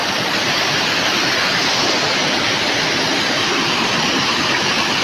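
Steady rush of water tumbling over rocks at a waterfall, an even unbroken hiss.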